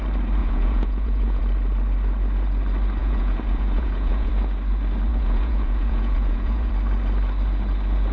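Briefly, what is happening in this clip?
Bensen gyrocopter's engine and propeller running steadily in flight, heard from an on-board camera: a constant low rumble under a dense rushing noise, with no change in engine speed.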